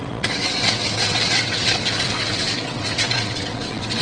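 Warm water with yeast being stirred by hand in a stainless steel bowl: continuous wet swishing and splashing that starts about half a second in, just after a short metallic clink. A low steady hum runs underneath.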